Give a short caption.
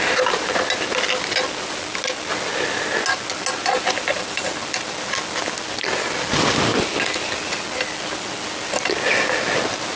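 Irregular light metallic clicks and taps from a small hook tool working against a motorcycle's aluminium cylinder head, as a rubber valve stem seal is worked onto a valve guide.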